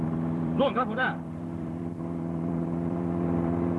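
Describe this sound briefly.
Steady drone of a small boat's engine running on the water, holding one even pitch.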